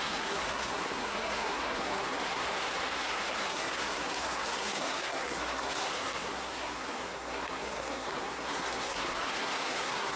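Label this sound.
ship wake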